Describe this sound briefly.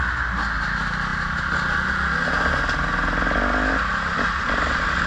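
Small motorcycle riding at speed, its engine running under a heavy rush of wind on the microphone.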